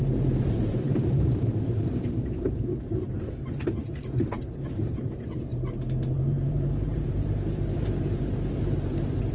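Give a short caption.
Car engine and tyres on a wet road heard from inside the cabin while driving slowly, a steady low hum whose pitch shifts a few times.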